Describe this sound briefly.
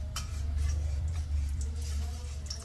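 Flat metal spatula scraping and clicking against the bottom of a brass kadhai, working loose a malpua that is sticking to the pan, with a steady low hum under it. The malpua is deep-frying in hot oil.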